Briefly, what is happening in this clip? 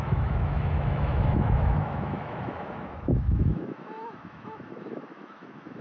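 A freight train crossing a bridge.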